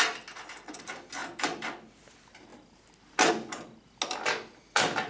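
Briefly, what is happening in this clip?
Metal clinks and clanks of a steel base-plate bracket and zinc-plated 5/16 plate washers being handled and set down on a pickup bed floor, in irregular clusters of sharp knocks. The washers are shims slipped under the base plate to level it and stop it rocking.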